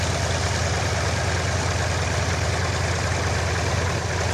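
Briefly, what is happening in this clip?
Flitzer biplane's piston engine idling steadily, with no change in speed.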